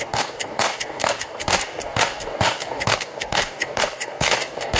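A 9mm Glock 17 pistol firing semi-automatic, one shot per trigger pull, at an even pace of about two shots a second.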